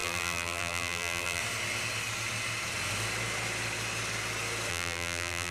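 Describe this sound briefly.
Nissan 4x4 engine idling steadily, a low even hum with hiss over it.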